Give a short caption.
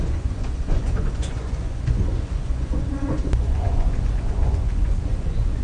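Steady low rumble of a passenger train running, heard from inside the carriage, with a few sharp knocks and rattles from the carriage.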